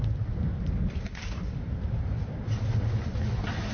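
Urban background noise: a steady low rumble, with a hiss that comes up about three seconds in.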